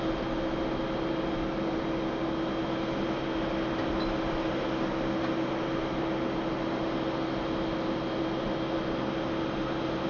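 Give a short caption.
Airbus A321's auxiliary power unit running steadily while the airliner stands parked: an even whine with a broad rushing noise under it.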